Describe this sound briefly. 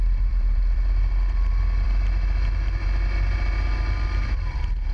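Motorcycle engine running as the bike rides along, under a heavy low rumble.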